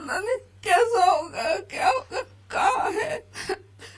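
A woman sobbing and wailing, her voice breaking into about five wavering cries with short breaths between them as she tries to speak.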